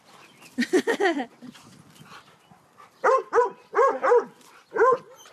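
A Rottweiler barking repeatedly at the spray from a garden hose, about two sharp barks a second from a little after halfway, with a short whine about half a second in.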